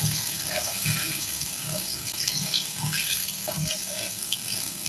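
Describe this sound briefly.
Carrot sticks sizzling in hot oil in a non-stick wok, with a steady frying hiss, and a spatula scraping and tapping against the pan now and then as they are stirred.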